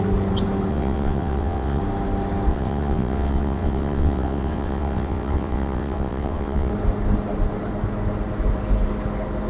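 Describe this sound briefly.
Steady road and engine noise inside a 2016 Nissan Versa with its 1.6-litre four-cylinder engine, cruising at highway speed.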